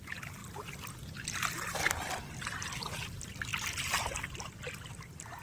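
Shallow river water sloshing and splashing irregularly as someone wades through it, over a steady low rumble.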